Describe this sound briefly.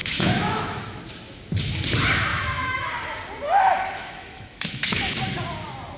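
Kendo bout: fencers giving long, drawn-out kiai shouts, with about five sharp cracks and thuds of bamboo shinai strikes and stamping feet on the wooden gym floor.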